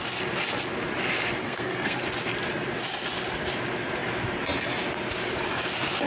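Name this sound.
plastic wrap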